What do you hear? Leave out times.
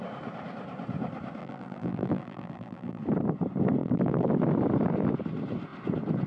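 Kaman K-MAX helicopter with intermeshing twin rotors and a single turboshaft engine, its rotors beating steadily as it comes in low to land.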